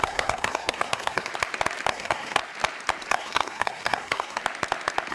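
Auditorium audience applauding: dense, sustained clapping that starts suddenly and keeps on steadily.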